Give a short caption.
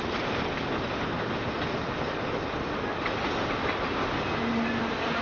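Norfolk Southern intermodal freight train rolling past, its car wheels clattering over the rails in a steady loud din.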